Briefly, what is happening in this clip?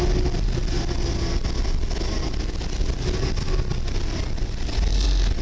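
Ride noise inside a New Flyer D40LF diesel city bus under way: a steady low engine and road rumble.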